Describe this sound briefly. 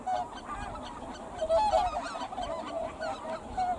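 A mixed flock of greater white-fronted geese and Aleutian cackling geese calling continually in many overlapping honks.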